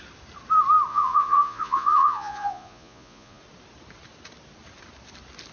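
A person whistling a wavering, trilling call, imitating baby birds chirping excitedly. It lasts about two seconds and ends in a falling glide.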